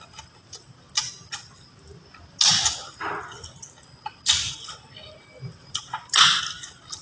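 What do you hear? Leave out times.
A man chewing and eating rice and grilled fish close to the microphone: wet mouth sounds with sharp, irregular smacks and clicks.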